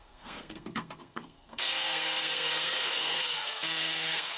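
Angle grinder with a cut-off disc starting up about two seconds in and cutting thin metal sheeting: a loud, steady whine over a hiss. Near the end it is let off and winds down, its pitch falling.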